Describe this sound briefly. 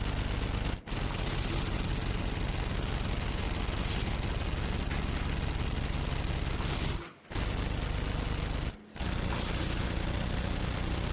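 Stick (electrode) arc welding on a joint of a tubular steel chair frame, building up a bigger weld bead to strengthen the broken joint. The arc gives a steady crackling buzz that stops and restarts several times. Before the welding starts, a run of about eight short two-tone beeps.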